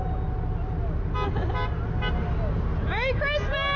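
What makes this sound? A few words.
horn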